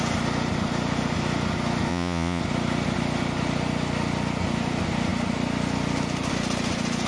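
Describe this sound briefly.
A small engine on an orange chipper-shredder runs steadily, mixed with the rushing air of a large drum fan blowing across loose indigo leaves.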